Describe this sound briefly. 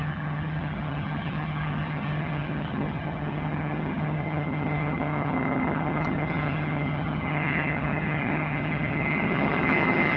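Gulfstream G600 business jet landing, its two Pratt & Whitney PW815GA turbofans running throughout. The jet noise swells as it passes close by, with a whine falling in pitch.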